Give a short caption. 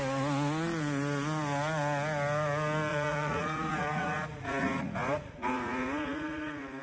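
Dirt bike engine revving hard on a steep dirt hill climb.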